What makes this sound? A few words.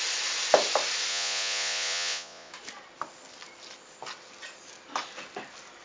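hiss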